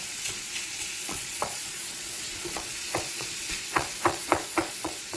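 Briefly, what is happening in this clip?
Whole tomatoes sizzling in oil in a frying pan, being cooked down for tomato chutney.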